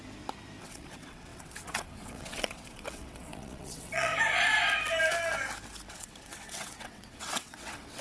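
A rooster crows once, about three and a half seconds in, a single call of about a second and a half and the loudest sound here. Around it come scattered crackles and rustles of paper and corrugated cardboard packaging being torn and handled.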